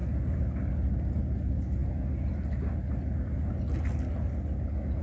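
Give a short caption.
Steady low rumble of a ship's engine, with an even hum underneath it.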